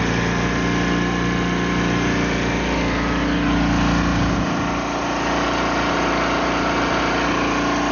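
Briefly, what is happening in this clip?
Cast-iron Kohler K-series garden tractor engine running steadily.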